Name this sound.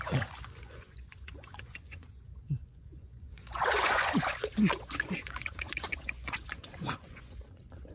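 water splashing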